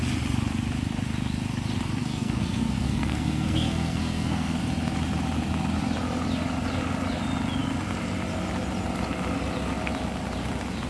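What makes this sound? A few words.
vehicle and rain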